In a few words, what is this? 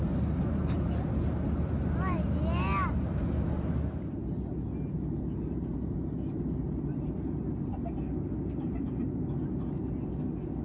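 airplane cabin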